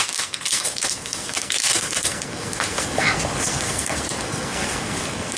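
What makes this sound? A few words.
booster pack wrapper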